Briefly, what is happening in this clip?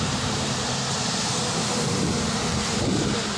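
Heavy trucks passing on a rain-wet highway: tyres hissing on the wet asphalt over a steady low engine and tyre drone.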